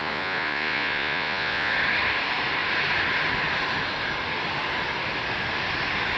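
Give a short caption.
Airbus A330-200 airliner on final approach with gear down, its twin turbofan engines running with a steady jet roar that swells and eases a few times.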